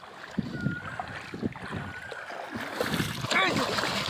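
Legs wading and sloshing through knee-deep river water. Near the end a sharp splash as a bamboo multi-pronged fishing spear (teta) is thrown into the water.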